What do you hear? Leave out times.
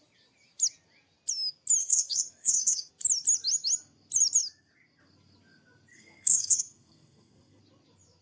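White-eye (pleci) singing.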